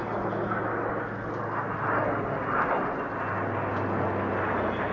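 Steady drone of aircraft engines as a formation of piston-engined warbirds, including a B-25 Mitchell, and a jet fighter passes overhead, with a low hum running through it.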